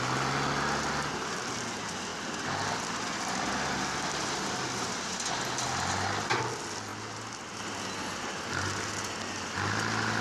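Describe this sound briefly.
Mahindra tractor's diesel engine working a front loader, its speed rising and falling again and again as the bucket is raised, lowered and driven.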